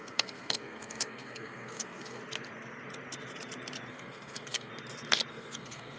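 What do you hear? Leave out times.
A knife whittling a fresh green branch: irregular sharp clicks and short scrapes as the blade shaves off bark and wood.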